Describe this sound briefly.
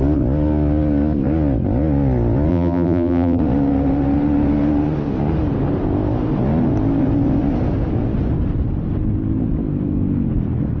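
Piranha P190 pit bike's 190cc single-cylinder four-stroke engine revving hard and easing off again and again, its pitch climbing and dropping as it is ridden around a dirt motocross track, heard close up from the rider's onboard camera.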